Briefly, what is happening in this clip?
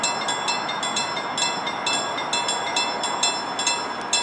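Level-crossing warning bell ringing in fast, even strokes while an electric VR InterCity train with double-deck coaches approaches.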